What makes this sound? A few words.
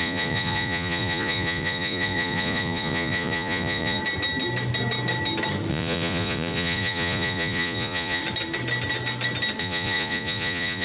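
candy chopping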